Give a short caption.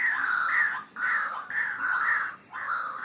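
White-breasted waterhen calling.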